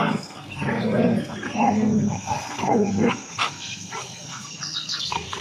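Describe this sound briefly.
Two Labradors, one black and one yellow, wrestling and mouthing each other, growling and barking in quick, irregular bursts.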